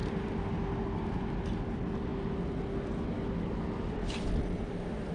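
Strong wind buffeting the microphone, with a steady droning tone underneath and a few faint clicks.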